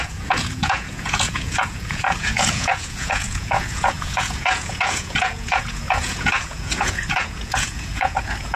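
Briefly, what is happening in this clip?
Water buffalo grazing close by, tearing off and chewing wet grass.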